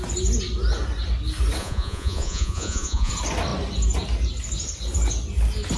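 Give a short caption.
Small birds chirping and twittering over and over, with short rising and falling calls among them, above a steady low rumble.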